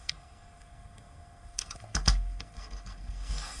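Small clicks of a die-cast toy car being handled, then a knock about two seconds in as it is set down on a wooden table and pushed along, its tyres rolling with a low rumble.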